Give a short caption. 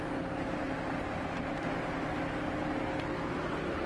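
Steady engine drone with a constant hum from a docked ferry and the motorbikes and scooters being taken off its deck.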